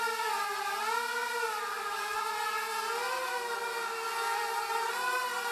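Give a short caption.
Mini hexacopter's six inverted brushless motors and propellers whining as it hovers and manoeuvres. The overlapping tones waver up and down in pitch with the throttle corrections.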